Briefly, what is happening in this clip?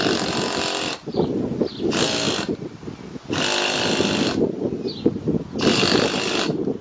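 Pneumatic chisel hammering into a greywacke river stone, carving a relief.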